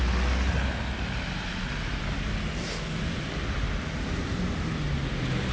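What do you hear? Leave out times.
Road traffic passing on a town street.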